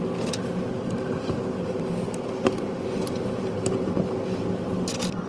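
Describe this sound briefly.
Scattered small clicks and taps of LEGO Technic plastic beams and pins being handled and pushed together, over a steady low hum.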